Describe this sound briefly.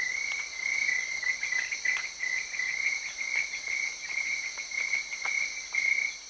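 Crickets chirping in a steady, slightly pulsing trill, with a fainter higher insect hum and a few soft clicks.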